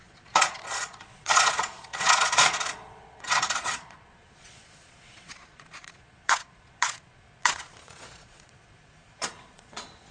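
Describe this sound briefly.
Metal clinking and rattling from the chrome guard and burner parts of a Corona convection kerosene heater as it is handled and lit with a match.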